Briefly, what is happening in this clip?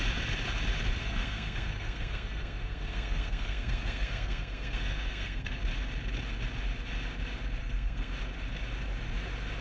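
Wind rushing over the camera microphone on a Suzuki DR650 at speed, with the bike's single-cylinder engine running steadily underneath.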